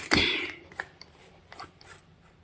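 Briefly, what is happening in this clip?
Light knocks and clicks of tools or hardware being handled.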